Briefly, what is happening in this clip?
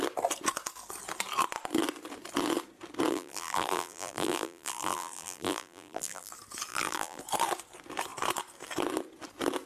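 Ice cubes being bitten and crunched close to a clip-on microphone.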